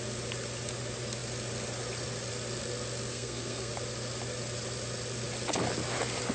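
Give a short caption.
Steady low mechanical hum.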